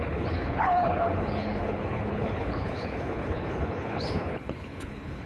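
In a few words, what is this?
animal call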